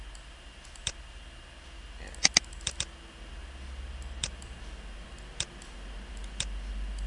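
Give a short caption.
Computer mouse button clicking, about a dozen separate clicks at irregular intervals, as nodes are placed one by one while tracing a Bezier curve.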